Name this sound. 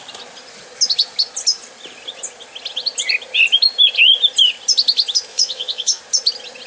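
songbirds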